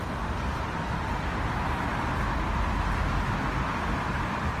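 Steady road-traffic noise: a continuous rumble and hiss of passing vehicles with no distinct events standing out.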